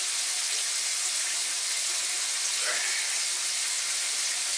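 Water running steadily from a tap into a sink.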